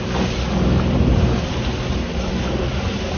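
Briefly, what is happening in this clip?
Sea-Doo FishPro jet ski running on open water, with a steady engine hum under wind buffeting the microphone and rushing water.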